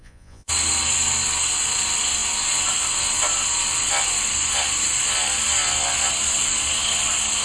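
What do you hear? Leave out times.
Corded rotary-tool handpiece running a small polishing wheel against a brass lighter case.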